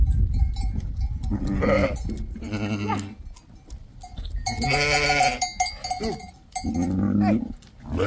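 Goats bleating repeatedly: about five calls, a second or two apart, some with a wavering quiver. Low rumbling noise runs through the first second.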